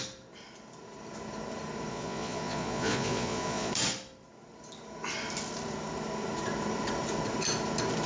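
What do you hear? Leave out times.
Hand hammer blows on a chisel held in red-hot steel on an anvil.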